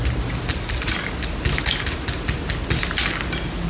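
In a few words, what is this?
slime tool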